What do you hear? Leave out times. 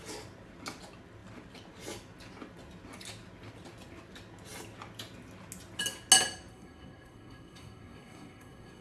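Chopsticks and tableware clicking and tapping against ceramic bowls and plates during a meal, in scattered light knocks.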